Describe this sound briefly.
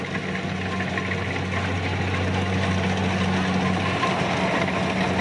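Kubota DC-70 combine harvester running under load while harvesting rice.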